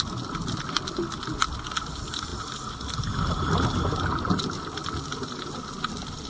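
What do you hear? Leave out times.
Underwater sound of a scuba dive.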